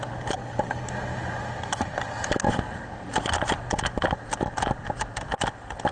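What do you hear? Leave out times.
Tour speedboat's engine running at speed on the river, mixed with heavy wind buffeting on the microphone and water rushing past the hull.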